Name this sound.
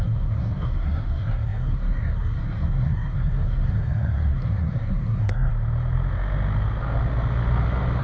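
aircraft engine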